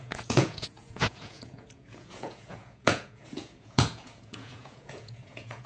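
Cardboard parcel box being torn open by hand: packing tape and cardboard flaps ripping, with a handful of sharp rips and snaps and rustling of the box between them.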